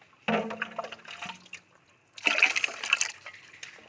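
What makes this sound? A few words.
pouring liquid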